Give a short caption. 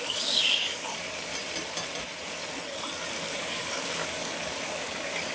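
Chicken thighs sizzling steadily as they fry in oil and butter in a pot, with a few light clicks of metal tongs against the pot as pieces are turned and lifted out.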